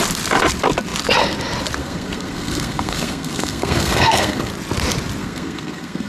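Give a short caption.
Gloved hands rustling dry brush and twigs, with scattered knocks and clicks against a wooden mink box as a 120 Conibear body-grip trap is set inside it.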